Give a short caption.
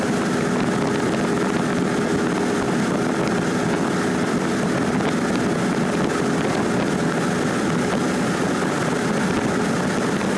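Cessna 150's four-cylinder Continental O-200 engine and propeller droning steadily in flight, heard from inside the cabin over a constant rush of air.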